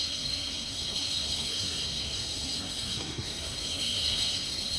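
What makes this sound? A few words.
insects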